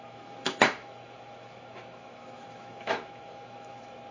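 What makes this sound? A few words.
cable stripping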